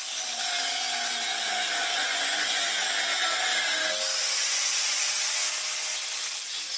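Angle grinder with a thin cut-off disc cutting through 12 mm steel round bar: a steady, loud, high-pitched whine and hiss as the disc bites into the steel.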